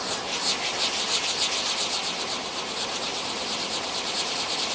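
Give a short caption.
Catherine wheel firework spinning, its burning drivers giving a steady, loud hiss with a rapid flutter.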